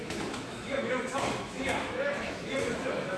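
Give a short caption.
Men's voices shouting in an echoing hall during a boxing bout.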